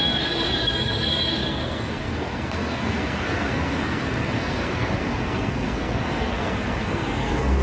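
Delhi Metro train running on the elevated line: a steady rumbling noise with a high whine for about two seconds near the start.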